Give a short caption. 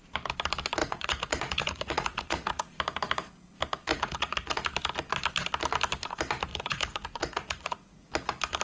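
Typing on a Royal Kludge RK100 mechanical keyboard fitted with hand-lubed Gateron Red linear switches and stabilizers greased with dielectric grease: a dense, continuous run of keystrokes broken by a few short pauses.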